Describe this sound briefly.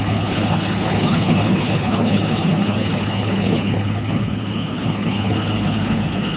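New Holland LS180 skid steer's diesel engine running steadily under work.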